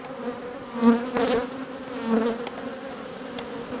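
Honeybees buzzing at a crowded hive entrance: a steady hum, with single bees flying close past and swelling louder about a second in and again around two and a half seconds.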